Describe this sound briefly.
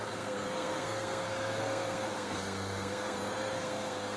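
Heavy diesel earthmoving machinery running steadily, with a high whine that wavers slightly in pitch.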